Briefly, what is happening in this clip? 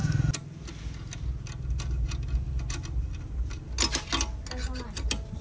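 Small metal clicks and clinks of a nut, washers and an open-end spanner as the exhaust hanger bolt is fitted and tightened.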